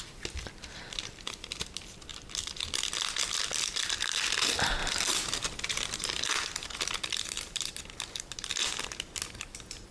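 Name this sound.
foil wrapper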